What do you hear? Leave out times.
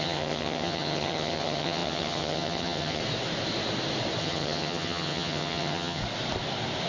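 Steady machine din of a running bottled-water production line: conveyors and filling machinery making a constant, even noise that does not let up.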